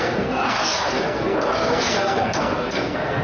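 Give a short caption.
Indistinct voices and chatter echoing in a large hall, with several sharp clicks and knocks scattered through.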